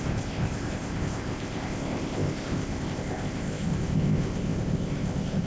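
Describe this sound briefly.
A 540 cubic-inch carbureted V8 on an engine dyno, idling steadily at a constant speed with no rev sweep.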